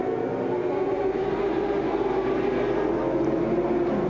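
Endurance racing motorcycles running hard at high revs, a steady high engine note that wavers slightly up and down as the bikes ride close together.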